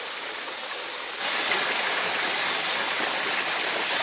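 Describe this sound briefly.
Shallow rocky mountain stream running.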